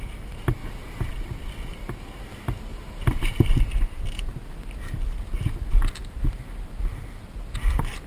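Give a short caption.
Mountain bike rolling fast down a dry dirt trail: wind rumbling on the camera microphone and tyres crunching over the dirt, with the bike rattling and knocking over bumps.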